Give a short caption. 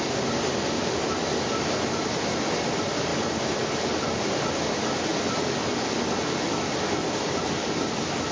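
Sheet-fed offset printing press running: a loud, even mechanical din with a few faint steady tones in it.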